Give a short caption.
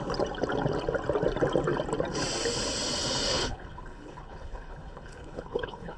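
Scuba diver breathing through a regulator underwater.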